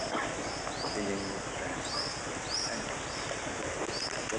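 A bird calling over and over: a short, high, rising chirp roughly twice a second. A quick run of sharp clicks comes about three and a half seconds in, and a faint voice is heard low in the background.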